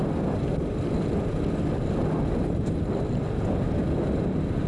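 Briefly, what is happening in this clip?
Motorcycle being ridden along a road: engine and wind noise as one steady rumble.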